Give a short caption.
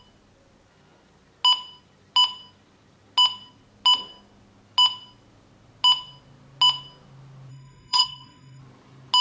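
Key-press beeps from a CD-R King toy walkie-talkie as its buttons are pressed to step the channel: about fourteen short beeps at uneven intervals. The last beep is higher-pitched.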